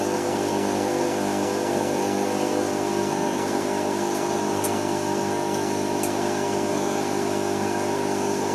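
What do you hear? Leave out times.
Hoover Optima OPH714D washing machine's drum motor tumbling the wet load at low speed while it tries to balance it before the 1400 rpm final spin.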